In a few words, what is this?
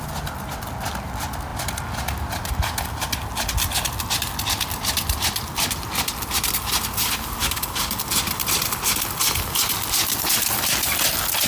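horse hooves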